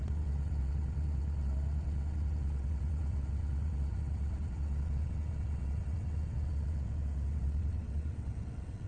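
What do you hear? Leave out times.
Beko front-loading washing machine on a spin with an unbalanced load.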